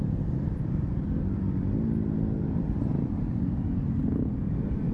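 Motorcycle engine running steadily at low speed, its pitch shifting a little, with a deep rumble underneath.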